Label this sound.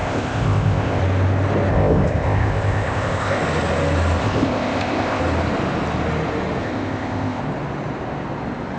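road traffic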